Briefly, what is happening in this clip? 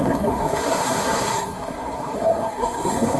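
Scuba diver breathing underwater through a regulator.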